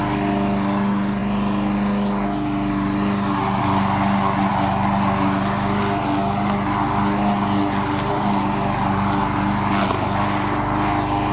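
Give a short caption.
Troy-Bilt push lawn mower's small petrol engine running steadily while cutting grass, heard close up from the handle.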